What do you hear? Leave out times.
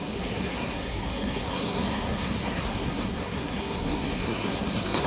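Coal train's freight cars rolling past over a grade crossing: a steady rumble of steel wheels on rail, with the clickety-clack of wheels over rail joints.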